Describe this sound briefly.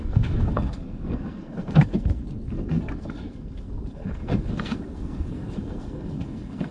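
Steady wind and water noise aboard a fishing boat, with a few scattered knocks and clicks.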